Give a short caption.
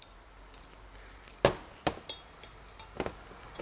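A bottle of red wine being opened with a corkscrew: several sharp clicks and clinks of the metal corkscrew against the glass bottle, spaced irregularly.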